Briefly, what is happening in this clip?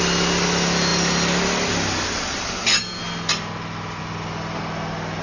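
Wood-Mizer LT15 band sawmill cutting through a log, a steady motor hum with the hiss of the blade in the wood.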